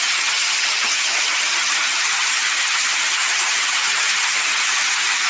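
Small waterfall pouring steadily onto the rocks and shallow water of a creek: a continuous, even rush of falling water.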